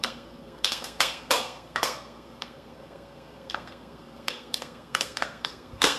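Drinking water from a plastic bottle: a run of short gulping clicks and crackles, with a louder knock about five and a half seconds in.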